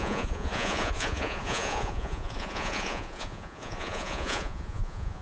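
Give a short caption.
Walk-behind lawn mower being pulled out of a car's hatch and rolled down homemade metal channel ramps onto a concrete driveway: its wheels rumbling on the ramps, with metal clanks and rattles.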